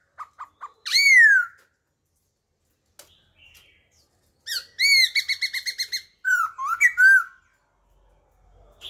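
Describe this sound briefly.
Black-throated laughingthrush singing: a quick stuttering run of notes.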